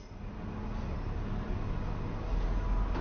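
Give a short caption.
Dishes and cutlery clinking in a restaurant dining room.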